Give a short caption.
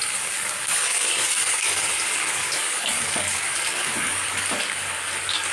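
Batter-coated potato and onion pakoras deep-frying in hot mustard oil in an iron kadhai.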